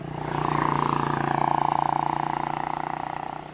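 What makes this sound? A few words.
car horn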